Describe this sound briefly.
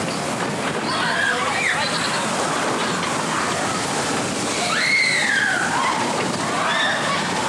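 Vekoma mine-train roller coaster running at speed, recorded on board: a steady loud rush of wheels on track and wind on the microphone.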